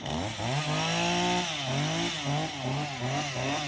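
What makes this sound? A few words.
chainsaw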